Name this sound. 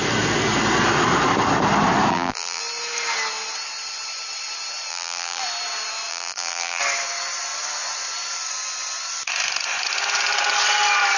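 angle grinder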